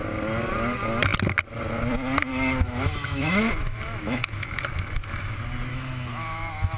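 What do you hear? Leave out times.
Motocross bike engine heard from the rider's helmet camera.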